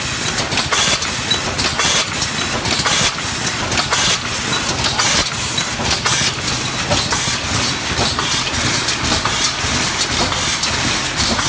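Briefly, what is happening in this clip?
Automatic aerosol can filling line running: a steady hissing machine noise with rapid, irregular clacks and knocks from the air-driven filling heads and the metal cans moving along the conveyor.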